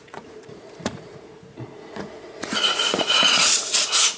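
Hand balloon pump inflating a transparent balloon. After a quiet stretch with a few faint clicks, air rushes loudly from the pump into the balloon from about two and a half seconds in.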